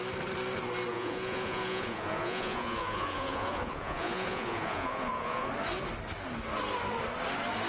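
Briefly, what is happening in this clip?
Drift car's engine revving up and down again and again under throttle through a run, with tyres squealing as the car slides, heard from inside the cabin.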